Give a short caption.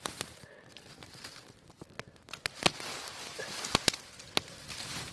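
Crinkling and rustling in irregular bursts, with sharp clicks and short pauses.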